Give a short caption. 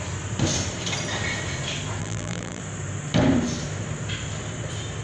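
Demolition blows.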